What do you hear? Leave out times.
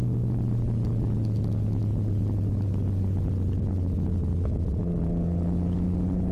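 Nissan Skyline R33 GT-R's RB26DETT twin-turbo straight-six running loud through an HKS Hi-Power exhaust, its drone slowly sinking in pitch.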